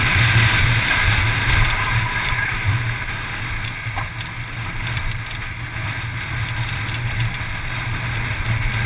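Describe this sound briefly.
Wind buffeting the microphone and mountain-bike tyres rolling over loose volcanic gravel during a fast downhill run.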